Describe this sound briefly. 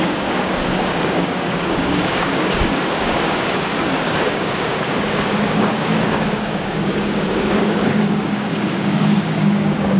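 Steady rush of surf and wind.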